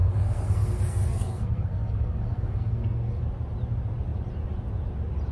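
Domestic goose hissing once for about a second and a half, an angry threat at the owner, over a steady low rumble.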